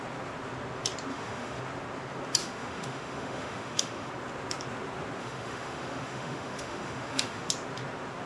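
Small steel transmission parts, gears, synchro pieces and a little spring, clicking and tapping against each other, about nine scattered sharp clicks as the gear assembly is handled and fitted by hand. A steady low hum runs underneath.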